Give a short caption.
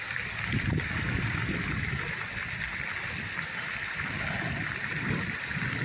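A pond fountain spraying water, a steady splashing hiss.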